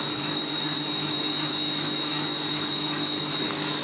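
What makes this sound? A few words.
washing machine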